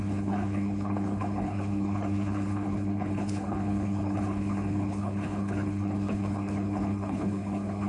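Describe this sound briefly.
Midea front-loading washing machine's drum motor running with a steady hum as the drum tumbles the laundry.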